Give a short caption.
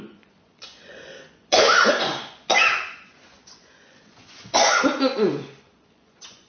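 A woman coughing hard in a series of rough bursts.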